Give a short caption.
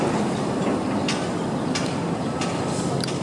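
Heavy construction machinery's diesel engine running steadily, with several short, sharp metallic clinks and knocks scattered through.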